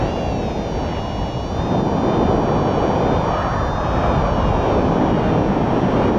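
Wind rushing over the camera microphone of a paraglider in flight: a loud, steady rush with a faint wavering whistle above it.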